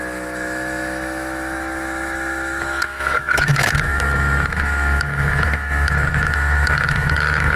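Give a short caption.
A small speedboat's motor running at speed, a steady whine.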